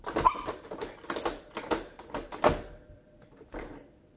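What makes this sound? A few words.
dog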